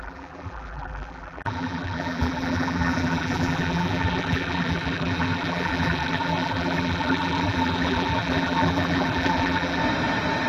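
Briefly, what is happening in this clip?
Electric S-Bahn train running along the track, a steady loud rumble with a high whine.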